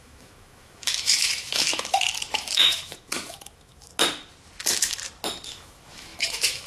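Irregular sharp crackling and crinkling of something small being broken open in the hands, starting about a second in. Near the end it is bitten into and chewed.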